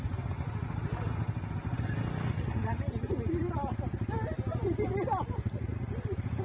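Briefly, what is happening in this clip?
Motorcycle engines running steadily at low revs while the bikes are taken slowly up a steep, rutted dirt trail. Men's voices call out over the engines several times.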